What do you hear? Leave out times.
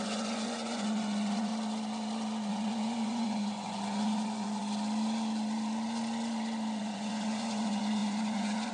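Ford Super Duty pickup's engine held at high revs as it plows through a deep mud hole, with a steady wash of mud and water spray.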